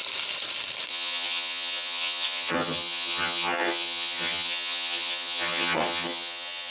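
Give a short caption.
Quarkkeulchen (potato-and-quark patties) frying gently in fat in a pan, giving a steady sizzling hiss.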